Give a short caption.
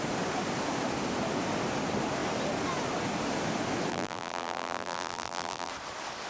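Río Saja in flood: fast, muddy floodwater rushing and churning in a loud, steady wash of water noise.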